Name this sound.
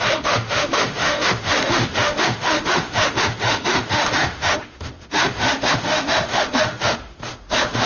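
handsaw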